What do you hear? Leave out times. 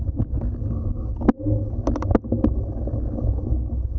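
A mountain bike riding over paved path and dirt track, heard as a steady low rumble of tyres and wind on the microphone.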